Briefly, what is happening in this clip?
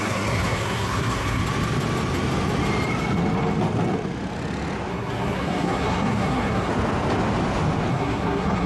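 A 1928 Peter Witt streetcar running.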